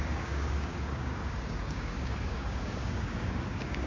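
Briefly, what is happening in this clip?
City street traffic: cars and other motor vehicles passing, a steady low engine rumble with tyre noise that swells and fades as vehicles go by.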